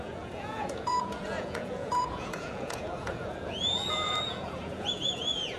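Crowd of spectators chattering at a kabaddi match, with two short tones early on and several shrill whistles, rising then falling, in the second half.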